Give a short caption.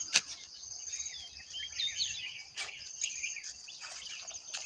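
Birds chirping over a steady high background hiss, with a few sharp clicks and the soft scuffs of walking on a dirt path.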